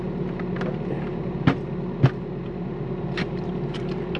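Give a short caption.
Diesel engine of a tracked excavator idling steadily, with a few sharp knocks over it.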